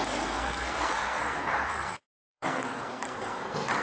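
Table tennis rally: the celluloid ball clicking off bats and table over the hall's background clatter and hubbub. The sound cuts out for about half a second a little after two seconds in.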